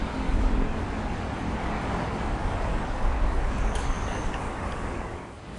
Rua Vergueiro - Paraíso, São Paulo - SP, 01504-001, Brasil - Centro Cultural São Paulo (CCSP)
Paisagem Sonora do Centro Cultural São Paulo, gravado por estudantes de Rádio, TV e Internet
Sexta Feira, 12/04/2019
12 April, 15:02